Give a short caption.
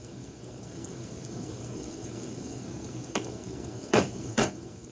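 Small chisel punch being struck against the worn steel hook on a clock barrel arbor held in a vise, to raise the hook's flattened edge.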